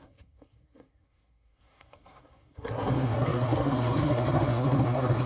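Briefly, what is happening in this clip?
Sewing machine stitching a seam, running at a steady speed.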